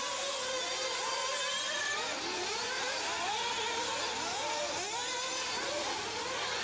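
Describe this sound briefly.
Several 1/8-scale nitro off-road buggies racing, their small two-stroke glow engines revving up and falling back over and over in overlapping glides of pitch.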